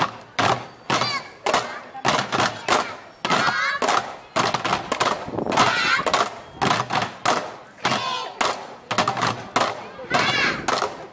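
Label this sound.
bucket drums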